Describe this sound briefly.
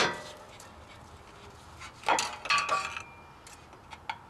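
Hammer striking the handle of a screwdriver wedged into the seam of a Ford F-150's rusty steel rear differential cover, driving it in to pry the cover loose.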